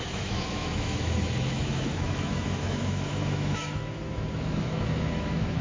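Busy street traffic: vehicle engines running and tyres hissing on a wet road as a jeepney drives past, with a short rapid rattle a little before the 4-second mark.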